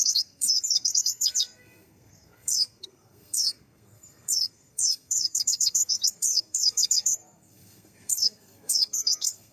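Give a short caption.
White-eye (pleci) singing.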